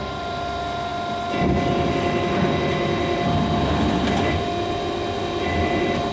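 Sheet-metal air duct production machinery running: a steady mechanical hum with several constant high tones. There is a knock about one and a half seconds in, and after it the running grows busier with rattling.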